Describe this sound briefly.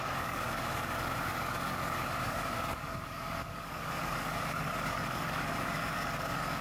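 1999 Ford F-Series mechanics truck's engine running while its hydraulic system drives the National N80 crane boom, a steady whine over a deep engine drone.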